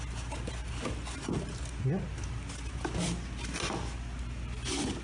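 Handling noise of PVC pipe against foam pool-noodle floats: a few sharp plastic clicks and knocks, the loudest a little over a second in, over a steady low hum.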